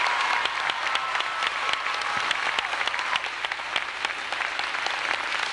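Crowd in bleachers applauding, a dense run of separate sharp claps.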